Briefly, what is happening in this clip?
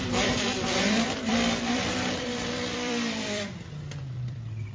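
Nissan pickup truck engines idling and revving repeatedly while staging at a drag strip start line.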